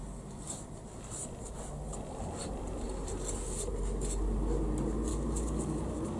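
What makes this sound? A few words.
tinfoil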